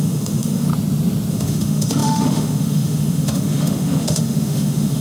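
Steady low room hum with a few scattered sharp clicks, typical of a computer mouse and keyboard being worked. About one and a half seconds in comes a brief light ringing tone.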